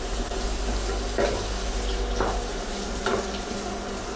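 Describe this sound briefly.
Sliced onions, garlic and ginger sizzling in hot oil in a pan, with a wooden spatula stirring them and scraping the pan in several short strokes.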